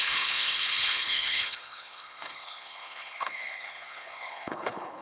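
Circular saw cutting through a sheet of plywood. About two seconds in the trigger is released and the blade spins down with a falling whine, and a single knock comes near the end.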